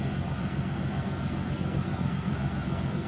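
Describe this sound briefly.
Steady low drone of a large fishing vessel's engine and deck machinery running under way, unchanging throughout.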